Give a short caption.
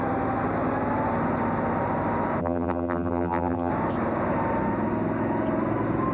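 A tractor engine running steadily.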